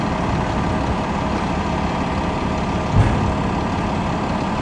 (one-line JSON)
{"title": "Coquina Beach, Bradenton Beach, Florida, USA - Coquina Beach Bus Stop", "date": "2021-03-26 09:30:00", "description": "Idling bus at bus stop.", "latitude": "27.45", "longitude": "-82.69", "altitude": "7", "timezone": "America/New_York"}